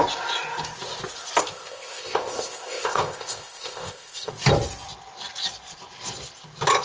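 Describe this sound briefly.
Metal scraping, rubbing and irregular clicking of an adjustable wrench and gloved hands on a chrome under-sink angle-stop shutoff valve, as its rebuilt, freshly greased stem is tightened and its handle turned.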